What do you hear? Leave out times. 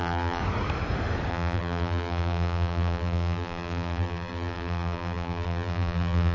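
Jet aircraft engines heard across the airfield: a steady, loud rumble.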